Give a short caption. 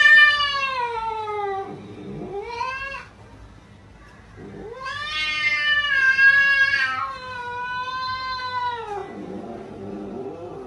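Cat yowling in long, drawn-out howls.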